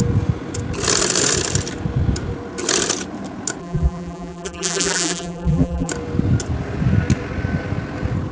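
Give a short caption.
Cotton fabric being handled and folded at a sewing machine.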